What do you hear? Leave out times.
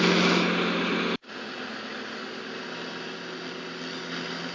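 Komatsu D50 crawler bulldozer's diesel engine running.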